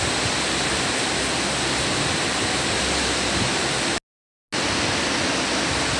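Steady rushing hiss of room noise picked up by a phone microphone, with low bumps from the phone being handled. It cuts out to silence for about half a second just after three and a half seconds in, then carries on unchanged.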